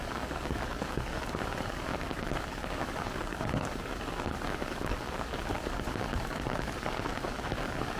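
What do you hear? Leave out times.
Heavy rain falling in a forest: a steady hiss of rain with many sharp, close drop hits scattered through it.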